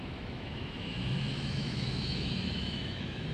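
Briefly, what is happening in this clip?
City street traffic: vehicle engines running and tyres passing, with a city transit bus pulling through the intersection.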